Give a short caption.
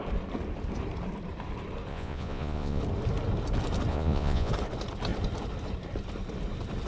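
Mountain bike rolling down a dirt flow trail: wind rushing over the microphone and tyres on packed dirt, with a few sharp rattles as the bike hits bumps.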